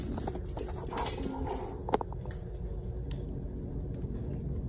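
Metal measuring spoon clicking and scraping against a small ceramic bowl while fishing a piece of eggshell out of a cracked egg. There are a few light clicks in the first half, the sharpest about two seconds in, then only faint ticks.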